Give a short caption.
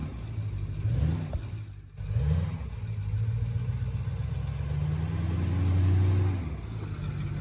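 Ford 6.4 L Power Stroke V8 turbodiesel running.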